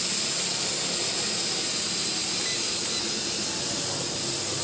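L6036 toy quadcopter's small motors and propellers running at close range: a steady whirring buzz with a strong high hiss.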